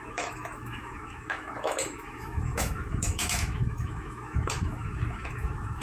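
Oyster-sauce stir-fry simmering in a non-stick pan: scattered soft pops and clicks from the bubbling sauce, some in quick clusters, over a low rumble in the middle.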